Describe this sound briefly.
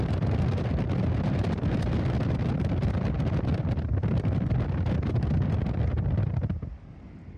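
Steady wind buffeting and road noise from a moving car.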